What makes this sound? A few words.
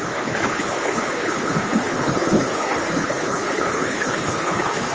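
stream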